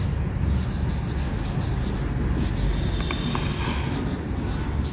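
Felt-tip marker writing on a whiteboard: a quick run of short, scratchy strokes as a word is written out, over a steady low hum.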